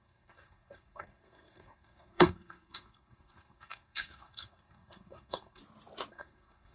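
A person chewing steak close to the microphone: irregular wet clicks and crunches, with one louder click about two seconds in.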